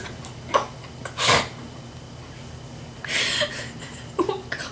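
Stifled laughter: a few soft breathy puffs and snorts through a hand over the mouth, with a brief giggle about four and a half seconds in.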